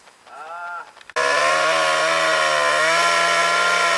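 Two-stroke chainsaw revved briefly, then held at high throttle from about one and a half seconds in, its pitch wavering slightly under load. The pitch falls as the throttle is let off near the end.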